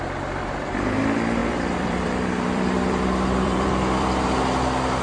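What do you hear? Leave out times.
Esslinger diesel railcar pulling away from a station.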